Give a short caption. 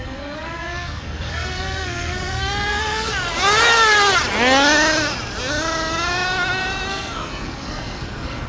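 HPI Rush Evo nitro RC truggy's small glow engine screaming at high revs, its pitch rising and falling as it accelerates and backs off.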